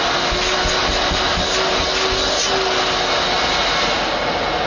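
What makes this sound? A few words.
vacuum cleaner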